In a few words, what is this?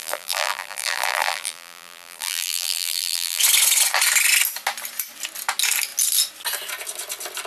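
hacksaw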